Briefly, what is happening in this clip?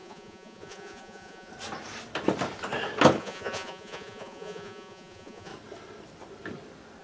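Scattered clicks and knocks from cords and fittings being handled against wooden greenhouse framing.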